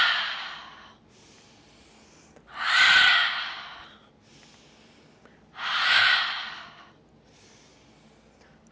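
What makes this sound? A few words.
breathing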